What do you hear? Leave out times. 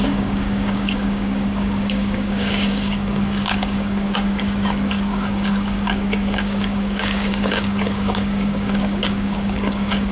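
Close-miked chewing and crunching of grilled egg-filled frog, with many small wet crunches and mouth clicks over a steady low hum.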